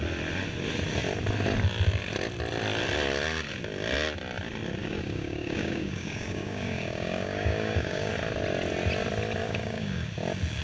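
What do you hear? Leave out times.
Youth racing quad's engine running hard, heard on board, its pitch rising and falling over and over with throttle and gear changes. Frequent knocks and clatter come from the machine bouncing over rough trail.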